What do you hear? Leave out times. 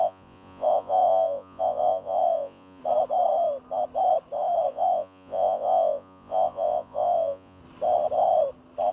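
Spotted doves cooing.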